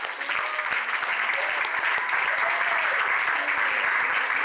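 Congregation clapping and applauding, building up over the first second and then holding steady, with voices calling out over the clapping.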